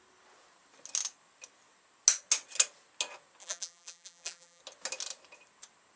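Socket ratchet clicking in short, irregular runs while the cylinder-head nuts of a Dnepr motorcycle's flat-twin engine are run down.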